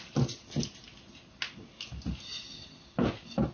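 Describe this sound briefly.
Wet squelching of a hand working chicken pieces in thick marinade batter: a string of short, faint squishes.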